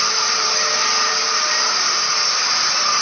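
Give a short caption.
Battery-electric Walkera V120D02S micro RC helicopter in flight.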